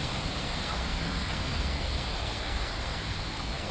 Athen, Syntagma Square - fountain
fountain on Syntagma square
(Sony PCM D50, OKM2)
Athina, Greece